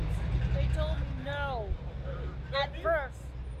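Low rumble of heavy street traffic, louder in the first two seconds as a large vehicle goes by, under a few brief fragments of speech.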